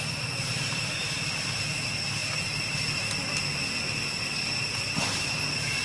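Steady high-pitched drone of insects, over a low steady hum, with two faint clicks near the end.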